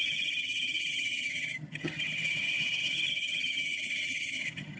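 X-Acto knife blade shaving the plastic centre hub of an IBM Selectric II while the machine's own motor spins it like a lathe. It makes a steady high-pitched scraping squeal that breaks off briefly twice. The ledge of the cracked hub is being trimmed so the ring that goes around it stops binding.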